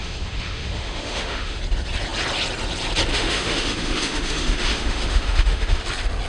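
Silver Airways ATR 42-600's two turboprop engines and propellers running as the airliner passes close by, flaring and touching down on the runway. The sound grows louder toward the middle.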